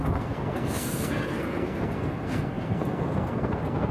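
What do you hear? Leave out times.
Caledonian Sleeper train running on the rails.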